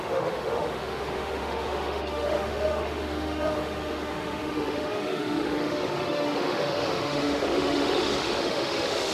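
A steady mechanical drone, like engine noise, with a low hum that drops away about halfway through and a faint high whine that rises near the end.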